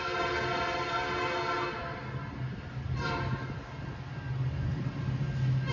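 Diesel locomotive's multi-chime air horn sounding a long blast, then a short one, then starting another long one near the end, over the steady low rumble of the locomotive. Together with the long blast just before, the pattern matches the long-long-short-long grade-crossing signal.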